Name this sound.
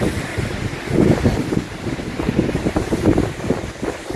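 wind noise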